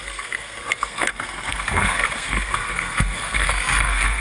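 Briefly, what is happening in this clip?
Whitewater rapids rushing around a kayak, with paddle strokes and waves splashing over the boat, close to the microphone.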